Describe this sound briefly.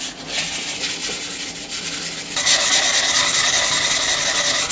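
Needle-nose pliers picking and snapping support material off a 3D-printed plastic part: scattered small clicks and snaps.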